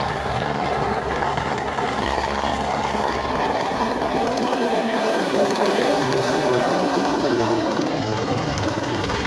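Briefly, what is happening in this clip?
A formation of nine Pilatus PC-7 single-turboprop trainers flying past with a steady propeller drone.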